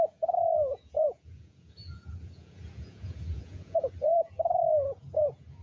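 Spotted dove cooing. Its four-note phrase comes twice, about four seconds apart.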